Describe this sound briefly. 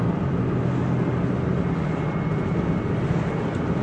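Ford Bronco Warthog prototype driving on the road.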